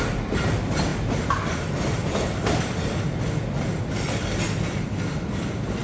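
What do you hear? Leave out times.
CTA Budd 2600-series "L" train pulling out of a subway station. A steady hum with faint whining tones comes first.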